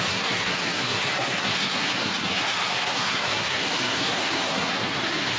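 Steady rush of sea water along a sailboat's hull under sail, with wind buffeting the microphone.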